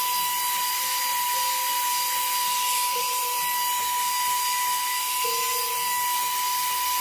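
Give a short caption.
Saker mini cordless handheld vacuum's brushless motor running steadily, a high, even whine over a rush of air as it sucks.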